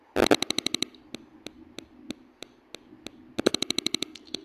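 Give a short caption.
Multimeter probe tips clicking and scraping against the solder joints of the power transformer's pins on a microwave control board while its secondary winding is measured.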